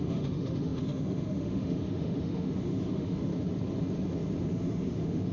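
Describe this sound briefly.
Embraer E175 jet's twin GE CF34-8E turbofans at takeoff thrust, heard inside the cabin over the wing.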